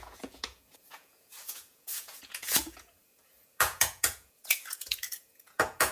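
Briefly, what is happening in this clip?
Chef's knife chopping a carrot on a wooden cutting board.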